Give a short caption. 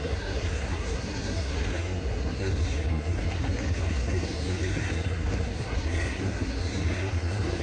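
Double-stack intermodal freight train's container well cars rolling past: a steady rumble of steel wheels on the rails.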